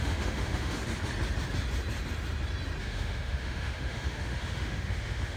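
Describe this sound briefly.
Freight cars of a long mixed freight train rolling past close by: a steady, loud low rumble of steel wheels on the rails.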